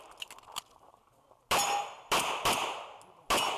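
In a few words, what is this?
pistol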